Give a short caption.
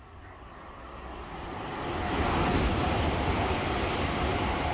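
Thameslink Class 700 electric multiple unit passing through the station at speed.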